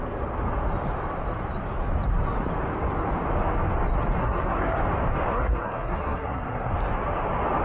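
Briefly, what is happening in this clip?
Airbus A320's IAE V2500 jet engines on final approach, a rushing jet noise that grows louder as the airliner comes in to land. Gusty wind rumbles on the microphone underneath.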